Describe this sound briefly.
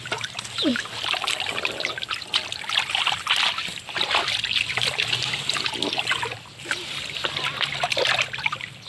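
Water splashing and trickling in many small irregular splashes.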